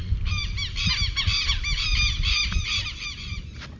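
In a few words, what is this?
bird flock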